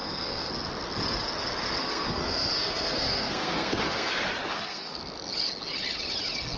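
Surf washing and water sloshing around a wading angler, with wind buffeting the microphone. Under it a thin, steady high buzz of the Shimano Stradic 5000 spinning reel's drag giving line as a hooked fish runs, fading about halfway and returning near the end.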